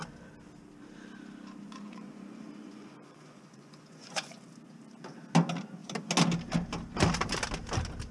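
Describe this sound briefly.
Sheet-metal clunks, bangs and scraping as a clothes dryer is heaved and slid into the back of a vehicle.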